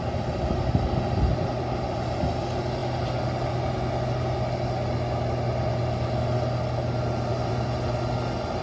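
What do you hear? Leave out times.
Large truck-mounted rotary snow blower running steadily, a constant engine drone with a low hum that holds the same pitch throughout.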